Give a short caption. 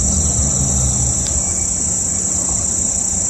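Crickets chirring steadily in a grassy field.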